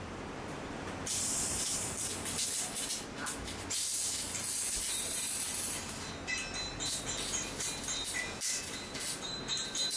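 Arc welding: the arc's crackling hiss comes and goes in stretches of a second or two, over a steady low hum.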